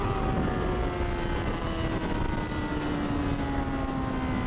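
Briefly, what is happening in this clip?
Honda CB1000R's inline-four engine pulling away under throttle.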